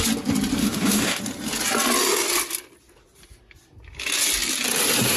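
Wood pellets rattling as a small metal can is dug into a can full of them, then, after a pause of about a second halfway through, pellets pouring from the can into a pellet stove's hopper.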